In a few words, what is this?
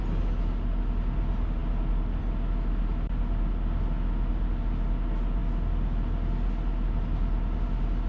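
excavator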